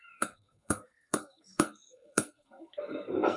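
Five sharp taps about half a second apart as a small plastic jar of baking soda is tapped to shake the powder into the palm, then a short rustle near the end as the soda goes into the flour.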